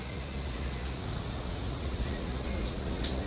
清水第一零售市場, Qingshui Dist., Taichung City - Walking in the indoor market
Walking in the indoor market